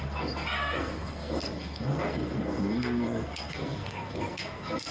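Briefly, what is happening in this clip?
Scattered small plastic clicks as a Beyblade launcher is handled and worked in the hands.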